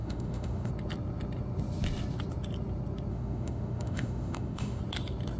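Plastic back cover of a Volkswagen Passat key fob being pressed and fitted onto the fob by hand: faint plastic rubbing and small clicks, with two sharper clicks about four and a half seconds in.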